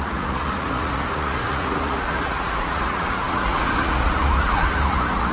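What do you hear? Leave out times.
Road traffic running past, with an emergency vehicle's siren rapidly rising and falling over it for most of the stretch.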